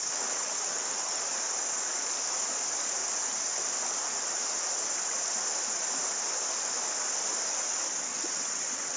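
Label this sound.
insects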